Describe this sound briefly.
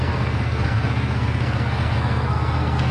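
Wisconsin VP4 air-cooled four-cylinder engine running steadily with no load while it warms up. The owner says it runs pretty smooth but still misses once in a while, for no reason he knows.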